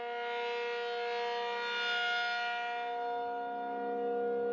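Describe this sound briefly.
ACA P-50 rotating outdoor warning siren sounding a steady-pitched chord, the alert signal rather than the wailing attack signal. Its loudness and brightness swell and fade repeatedly as the turning horn sweeps toward and away from the listener.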